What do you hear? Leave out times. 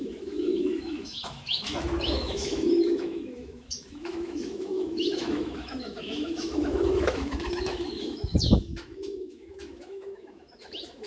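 A flock of racing pigeons cooing steadily, many calls overlapping, with scattered sharp ticks of beaks pecking grain on concrete.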